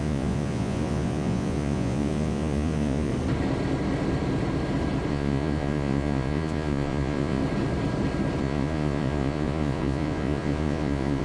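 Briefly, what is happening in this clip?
Diesel switcher locomotive running steadily at close range, a constant engine rumble with a steady hum over it, recorded through a camcorder's hiss.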